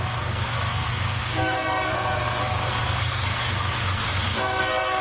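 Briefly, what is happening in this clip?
Diesel freight locomotive's horn sounding three blasts as the train approaches: long, short, long.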